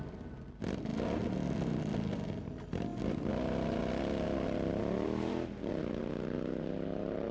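Motorcycle engine revving as the bike approaches, its pitch rising and falling several times, with surges about a half and two and a half seconds in.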